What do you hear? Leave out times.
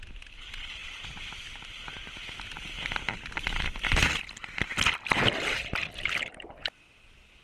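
Water rushing and splashing close around a person sliding down a wet natural rock slide.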